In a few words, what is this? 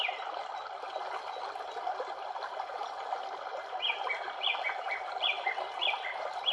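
bird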